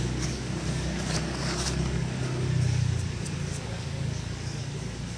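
A motor engine running with a steady low hum that swells about three seconds in and then eases off, with a few faint clicks over it.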